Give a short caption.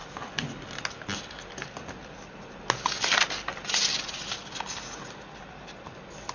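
Sheet of paper being folded and creased by hand: intermittent crinkling and crisp rustles as folds are pressed flat, in short clusters with quiet spells between.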